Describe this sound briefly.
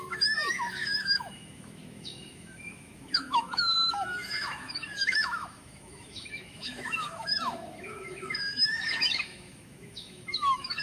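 Black-naped oriole (kepodang) singing in the wild.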